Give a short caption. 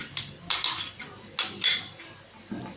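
A metal spoon clinks and scrapes against a metal baking tray and a bowl while spreading a butter-and-spice mixture over chicken pieces. It makes irregular sharp clinks in small clusters.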